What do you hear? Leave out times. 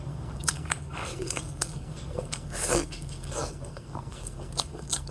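Close-up wet chewing and biting of sauce-coated braised pork, with many short sticky clicks and a few longer, louder smacking bursts.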